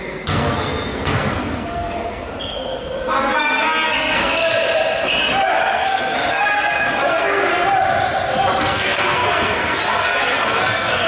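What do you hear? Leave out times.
Basketball game on a hardwood gym court: the ball bouncing on the floor amid players' and spectators' voices, echoing in a large hall.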